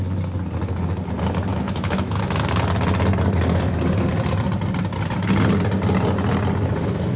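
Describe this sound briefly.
Chevrolet race truck's naturally aspirated engine running steadily as the truck rolls around.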